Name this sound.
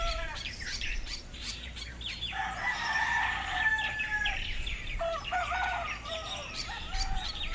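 rooster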